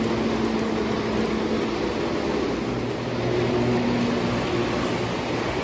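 Lionel O gauge model trains running on three-rail track: a steady whir of wheels on the rails with a low electric-motor hum.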